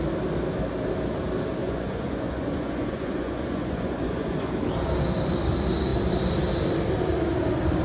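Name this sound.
fume extractor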